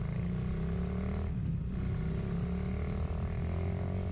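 Suzuki Raider 150 single-cylinder engine, bored up to 167cc with a JVT 66 mm cylinder kit, pulling under acceleration. Its pitch climbs, drops briefly with an upshift about one and a half seconds in, then climbs again more slowly.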